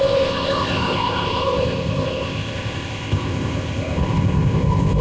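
Southeastern Class 377 Electrostar electric multiple unit accelerating away. Its traction motors whine, rising in pitch with a jump up about a second in, over the rumble of wheels on the track.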